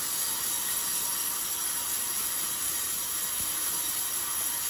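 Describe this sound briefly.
Band sawmill blade cutting lengthwise through a hard old coconut-palm beam as the log carriage runs on its rails, a steady, even hiss.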